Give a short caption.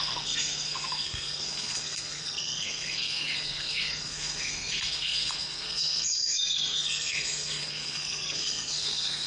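Forest birds calling.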